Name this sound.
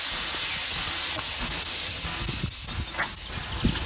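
steam locomotive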